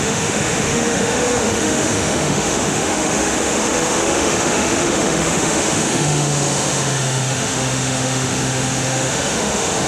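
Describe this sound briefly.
Yamaha Niken's three-cylinder engine running under way, its pitch rising and falling with the throttle, under steady wind and road noise on a camera mounted low by the front wheels.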